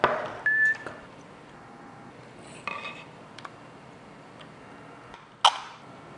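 Sparse clicks and knocks of hard plastic parts and a screwdriver being handled on a wooden workbench, with a brief metallic ping about half a second in and a single sharp knock near the end.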